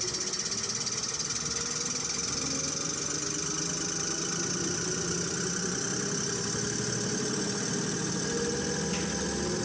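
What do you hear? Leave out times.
Common-rail diesel pump test bench running a Bosch CP3 high-pressure fuel pump.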